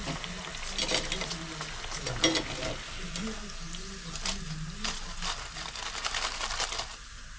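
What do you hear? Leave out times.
Batter-coated potato slices deep-frying in hot oil, with a steady sizzle. About six sharp knocks of a utensil against the pan break through it as the pieces are stirred.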